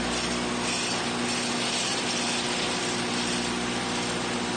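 Generator set's engine running at a steady speed: a loud, constant-pitch machine hum with noise over it.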